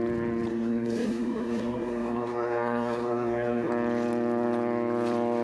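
One long, steady blast of a ship's horn, a deep, even tone held without a break.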